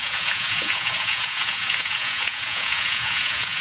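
Chopped onion, tomato and green peas frying in oil in a non-stick frying pan, a steady sizzle.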